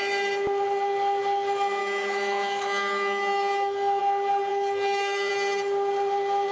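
6090A CNC router's spindle running with a steady high-pitched whine, while the bit carves wood in recurring swells of cutting noise. A brief click sounds about half a second in.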